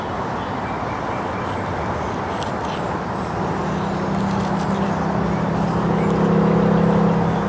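Helle Temagami knife's laminated steel blade shaving thin feather curls off a wooden stick. From about three and a half seconds in, a low steady engine hum from a distant vehicle grows a little louder and becomes the loudest sound.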